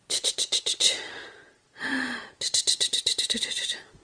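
Two runs of quick rustling strokes from a hand rubbing and patting a newborn's chest through a cotton onesie to wake him, with a short low voiced hum between them.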